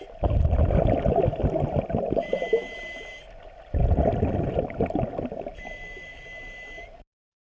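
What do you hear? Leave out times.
Scuba diver breathing through a regulator, heard underwater through the camera's housing.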